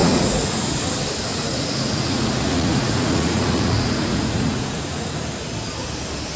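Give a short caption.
L6036 toy quadcopter in flight: its four small motors and propellers give a steady high whine over a rushing hiss, the pitch wavering up and down as the throttle changes.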